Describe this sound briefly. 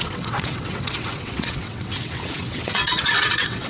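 Dry leaves, grass and twigs crunching and snapping as someone pushes on foot through dry undergrowth.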